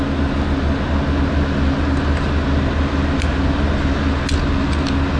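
Steady low mechanical hum, with a few light, sharp clicks in the second half as the outboard carburetor's mounting screws are started by hand.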